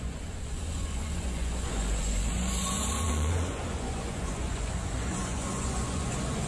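Motor vehicle running with a steady low rumble, with a louder rush of noise about two and a half seconds in.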